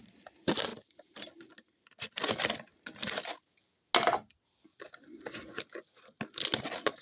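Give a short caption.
Plastic shrink-wrap being slit and torn off a retail box of hockey cards, with crinkling plastic and the cardboard box being handled in irregular bursts.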